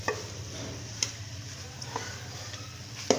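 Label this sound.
kitchen taps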